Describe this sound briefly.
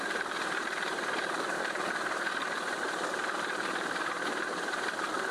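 Diesel locomotive D5217's Sulzer 6LDA28 six-cylinder engine working flat out, a loud, steady thrash that does not change.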